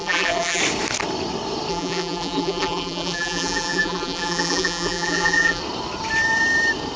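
Steam whistle on a model river steamboat blowing three blasts at one steady pitch: a short one, a longer one, then another short one. Each blast carries a hiss of steam. A few short bursts of hiss come in the first second.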